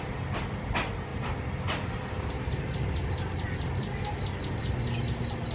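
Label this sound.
bird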